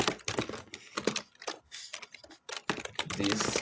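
Typing on a computer keyboard: keys clicking in quick, irregular runs as a short line of text is entered.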